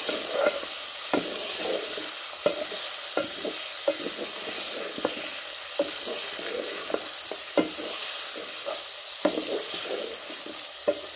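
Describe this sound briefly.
Pieces of smoked beef and fried onions sizzling in hot oil in an aluminium saucepan.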